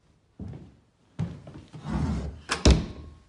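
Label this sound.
cupboard door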